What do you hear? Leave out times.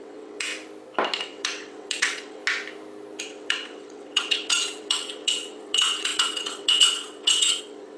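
A spoon clinking against a small glass jar and china bowl.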